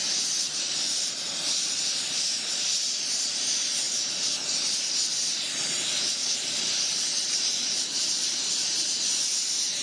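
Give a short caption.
Oxy-propane torch burning with a steady hiss as it heats thick-walled copper pipe for a braze repair.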